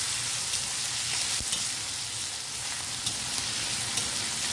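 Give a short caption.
Chopped onions sizzling in hot oil in a brass kadai, stirred with a metal spatula that scrapes and clicks against the pan now and then. The onions are being fried lightly until soft, not browned.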